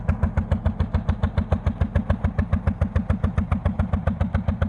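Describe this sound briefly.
Lanz Bulldog tractor's single-cylinder two-stroke hot-bulb engine running with its rapid, even exhaust beat as the tractor drives off, growing slowly fainter.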